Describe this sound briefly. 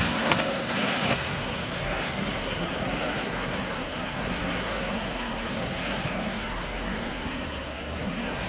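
Iveco EarthCruiser 4x4 camper truck's diesel engine running at low revs as it crawls over rocks, its pitch rising and falling a little with the throttle.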